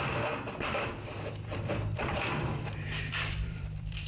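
Plastic Tesla Model 3 headlight assembly being turned and shifted on a wooden workbench: scraping and rustling with a few light knocks. A steady low hum sits underneath.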